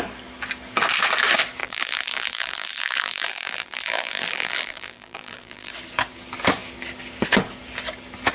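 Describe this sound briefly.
Foil trading-card pack wrappers being torn open and crinkled in three long bouts, with sharp clicks in between as the cards are handled. A faint steady hum runs underneath.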